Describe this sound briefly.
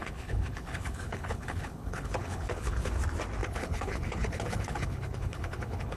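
Microfibre wheel mitt scrubbing an alloy wheel coated in foaming wheel cleaner, the wet foam crackling and squelching in many small irregular clicks. A steady low engine-like hum runs underneath.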